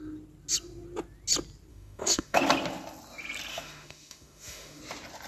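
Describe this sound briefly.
Budgerigars chirping.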